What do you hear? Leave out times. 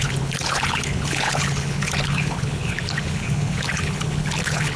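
Lake water lapping and gurgling right against a waterproof action camera held at the surface. A low steady rumble runs underneath.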